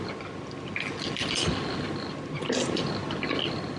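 A person chewing a mouthful of egg sandwich on sourdough bread. The mouth sounds are quiet, with a few brief crunchy clicks about a second in and again around three seconds in.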